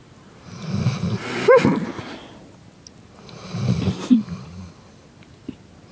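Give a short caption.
A dog deeply asleep and snoring, worn out after agility.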